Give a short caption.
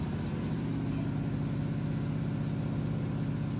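A diesel multiple unit rolls out past a station platform, its wheels and underframe rumbling, with a few faint high squeals.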